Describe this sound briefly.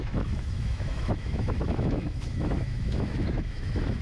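Wind buffeting the microphone of a camera riding on a mountain bike, with frequent irregular knocks and rattles as the bike goes over rough ground.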